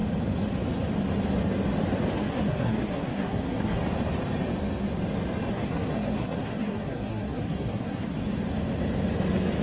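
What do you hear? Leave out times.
Loaded cement covered hopper cars rolling past on steel wheels, a steady continuous rumble and rattle of wheels on rail.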